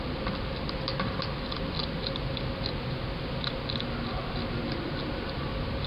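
Hedgehog eating dry food from a plate: irregular small crunching clicks, busiest about half a second in and again about three and a half seconds in, over a steady faint hiss.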